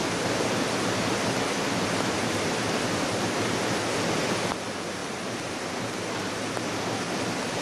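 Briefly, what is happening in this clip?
River in spate: muddy floodwater rushing and churning in a steady, loud rush. The level jumps up and down a few times.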